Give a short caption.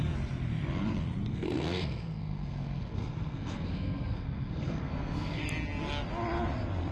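Four-stroke single-cylinder engine of a 2013 KTM 450 SX-F motocross bike, revving up and down through the gears as it is ridden around the track.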